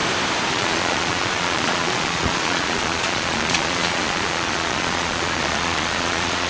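Steady, even rushing noise of outdoor ambience, with a few faint ticks about three and a half seconds in.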